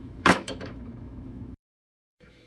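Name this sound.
dog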